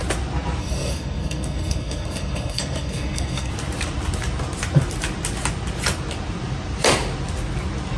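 Playing cards being dealt onto a woven straw mat and picked up: scattered light taps and flicks of cards, with one sharper snap about three-quarters of the way through.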